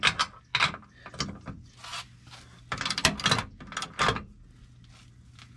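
Half-inch Snap-on ratchet clicking in short irregular bursts as it is worked back and forth on a suspension bushing bolt. The clicking thins out after about four and a half seconds.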